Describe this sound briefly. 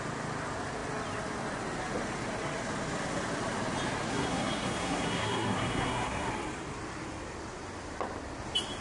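Low, steady rumble of a distant Boeing 737-800's jet engines at taxi power, mixed with traffic noise.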